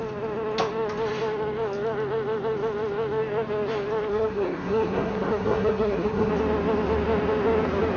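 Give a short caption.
A fly buzzing.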